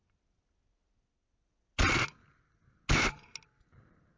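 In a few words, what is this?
shotgun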